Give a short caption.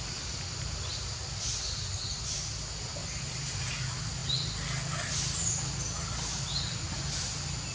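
Outdoor background noise with a steady low rumble, over which small birds chirp repeatedly.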